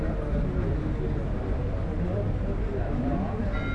Seminární zahrada, Horní, Horní Brána, Český Krumlov, Czechia - Night Bells in Český Krumlov
Recording of bells from observation platfrom/view point Seminární zahrada.